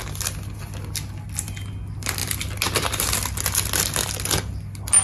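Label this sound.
plastic bag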